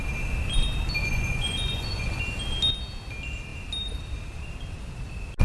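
Wind chimes tinkling: many high ringing notes start and overlap over a low rumble, growing quieter about halfway through.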